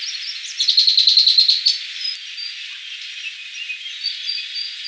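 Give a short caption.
Small wild birds calling around the water.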